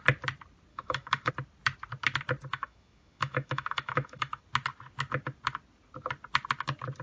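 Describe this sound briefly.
Typing on a Royal Kludge RK61 mechanical keyboard with lubed red linear switches and stabilizers lubed with Krytox 205g0.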